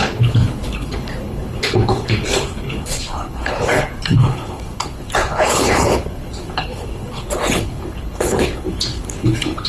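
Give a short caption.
Wooden chopsticks clicking and scraping against a ceramic bowl as a person eats from it, with eating noises at the bowl's rim.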